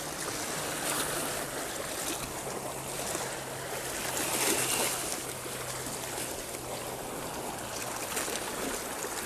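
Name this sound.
waves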